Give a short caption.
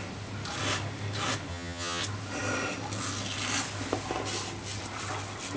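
Merkur Progress adjustable double-edge safety razor scraping through lathered stubble on the cheek and jaw in short, irregular rasping strokes. It is a noisy razor: each stroke is audible as the blade cuts the whiskers.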